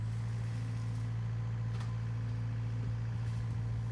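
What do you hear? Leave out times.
Sany SY50U mini excavator's diesel engine running steadily with a low drone while it works, with a few sharp knocks.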